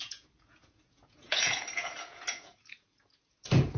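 Close-miked eating: a second or so of crunchy chewing of taco shell or cucumber, then a sharp thump near the end.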